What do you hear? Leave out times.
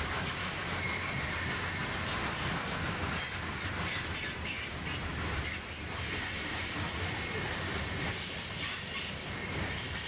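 A train rolling past at close range, steel wheels clattering over the rail joints with squealing.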